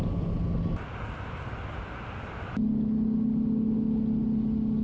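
Bass boat's outboard motor running at speed, a steady low drone mixed with rushing wind and water noise; the drone steps abruptly higher in pitch about three seconds in.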